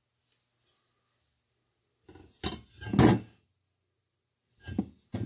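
BMX frame being handled and turned over on a wooden workbench: a loud scraping knock about two and a half seconds in, then two shorter knocks near five seconds and a few light clicks.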